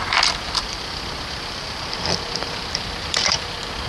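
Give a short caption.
A bunch of keys jangling.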